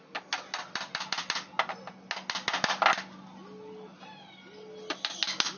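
Hammer tapping small nails into plywood in two runs of quick, light, sharp strikes, the second starting about four and a half seconds in.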